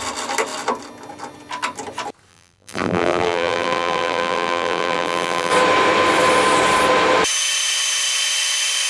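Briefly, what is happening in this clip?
Light clatter of metal parts being handled.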